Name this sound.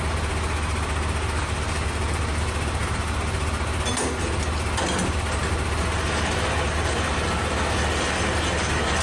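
truck engine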